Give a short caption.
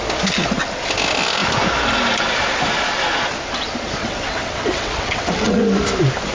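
Vehicle engines running at idle, a steady low rumble, with low voices and scattered sharp clicks.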